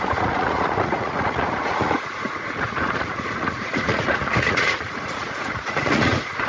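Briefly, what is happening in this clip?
Passenger train running along the track, heard from a carriage window: a continuous rush of wheel and wind noise with a few sharp knocks.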